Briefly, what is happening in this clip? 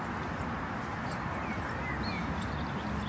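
Steady outdoor background noise with a low hum, and faint, scattered bird chirps above it.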